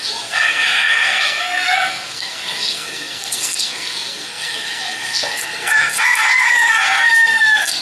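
A rooster crowing: a first call about half a second in, then a longer, louder crow about five and a half seconds in that falls in pitch at its end.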